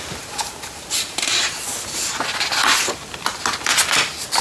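Pages of a picture book being handled and turned: faint paper rustles and a few light taps, the sharpest a little past halfway through.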